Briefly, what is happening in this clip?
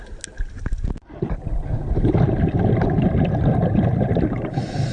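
Scuba diver breathing through a regulator underwater: two short hissing inhales and long, low bubbling exhales.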